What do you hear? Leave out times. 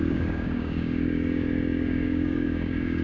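Trail motorcycle engine under load on a hill climb.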